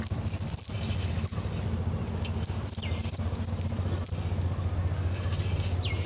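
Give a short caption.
Short scattered clicks, rustles and crackles of a wet cast net being handled as the catch is picked out of it on the grass, over a steady low hum.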